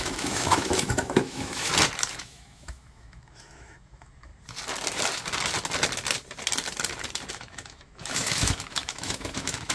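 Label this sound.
plastic bag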